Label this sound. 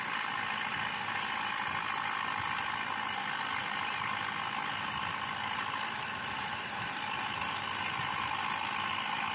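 tractor engine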